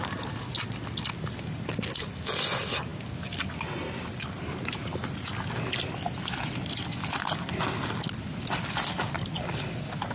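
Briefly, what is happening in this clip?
Close-up eating sounds: chewing and crunching on roasted tandoori chicken, with many short sharp clicks, and fingers tearing the chicken meat.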